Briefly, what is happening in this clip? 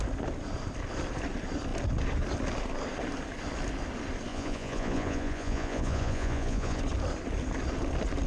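Wind rushing over the microphone and a mountain bike's tyres rumbling over rocky dirt singletrack on a descent, with scattered knocks and rattles as the bike hits stones.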